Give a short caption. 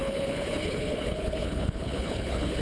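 Electric go-kart motor whining under way.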